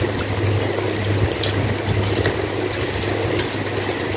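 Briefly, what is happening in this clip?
Fingers mixing and squeezing rice into thin curry gravy on a steel plate: soft wet squishing with faint scattered clicks, over a steady low hum.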